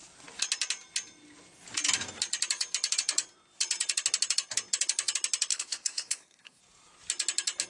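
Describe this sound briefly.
Hand-crank winch on a steel log arch, its ratchet pawl clicking rapidly in repeated bursts with pauses between as it is cranked to winch up a log held in log tongs.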